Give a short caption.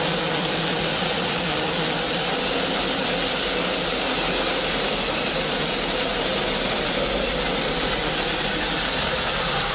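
Bei & Hong brushless 6-inch cordless mini chainsaw cutting through wood, its motor and chain running steadily for the whole cut without cutting out.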